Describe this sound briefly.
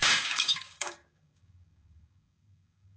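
A glass bottle shattering as an air-pistol pellet hits it.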